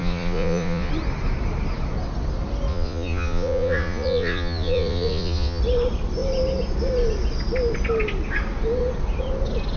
Early morning Cuckoo calling. Recorded on Tascam DR-05 internal microphones with wind muff.